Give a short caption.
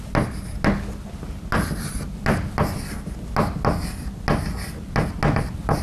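Chalk writing on a blackboard.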